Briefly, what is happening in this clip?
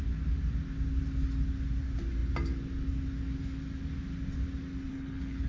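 Hangar background noise: a steady low rumble under a constant hum.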